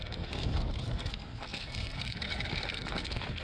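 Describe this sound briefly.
Mountain bike riding down a rough, rocky dirt trail: tyres crunching over loose stones, the bike clattering and rattling over bumps with many small knocks, and wind buffeting the microphone.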